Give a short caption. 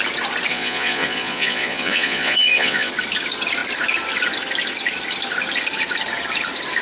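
Small harbour waves lapping against a pier, a faint steady patter of dripping and trickling water.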